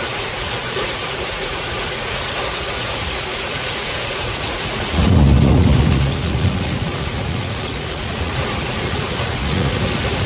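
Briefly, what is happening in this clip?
Steady rain falling.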